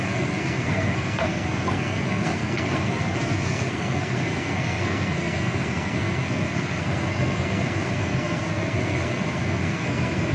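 Sweet-soy chili sauce simmering and bubbling in a wok over a gas burner, a steady noise, with a few light taps of the wooden spatula about one and a half to two and a half seconds in.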